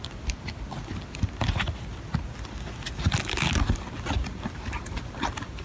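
Thin foam wrapping sheet and plastic packaging rustling and crinkling as they are unwrapped by hand, with scattered small crackles and a louder burst of crinkling about three and a half seconds in.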